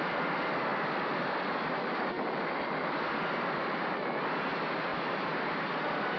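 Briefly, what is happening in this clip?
Steady rush of wind and propeller wash from a racing mini quadcopter with Emax RS2205 motors in fast flight, heard on its onboard camera microphone.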